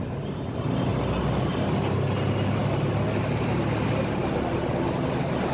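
Fire engine's engine running steadily to drive its water pump while a hose sprays, under a steady hiss that gets louder about half a second in.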